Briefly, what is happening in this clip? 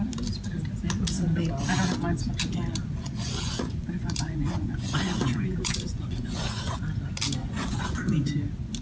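Utility knife blade scoring binder's board along a metal triangle, a scratchy cut drawn in short passes, with scattered clicks and knocks of the blade and metal triangle on the cutting mat.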